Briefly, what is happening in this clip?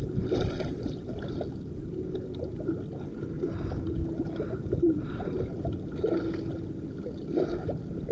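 Seawater lapping and sloshing against shoreline rocks, a faint, irregular wash with a few brief louder peaks.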